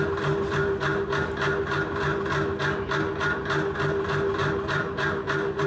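A steady, rhythmic mechanical clatter of about four beats a second over a continuous hum.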